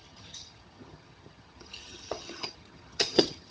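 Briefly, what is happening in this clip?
Plastic drawing instruments handled on a drafting board.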